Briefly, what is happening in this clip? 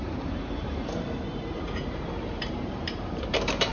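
Scattered light metallic clicks and taps of hand tools and bolts while a saddle stay bracket is fitted to a motorcycle.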